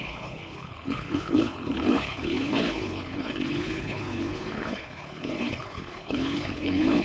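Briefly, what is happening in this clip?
Dirt bike engine revving up and falling back again and again as the bike is ridden over rough single track.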